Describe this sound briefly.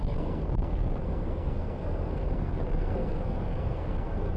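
Steady, loud wind buffeting the microphone over the rumble of a vehicle moving along a road.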